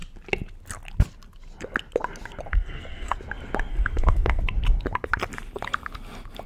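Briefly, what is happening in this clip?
Close-miked chewing and wet mouth sounds of eating a chocolate caramel and peanut ice cream bar.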